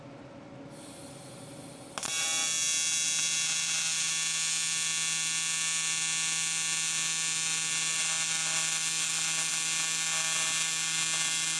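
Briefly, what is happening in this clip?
AC TIG welding arc on aluminum, with the machine's AC frequency turned up high for a tight arc.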